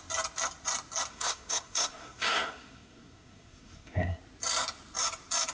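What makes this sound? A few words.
paper scratching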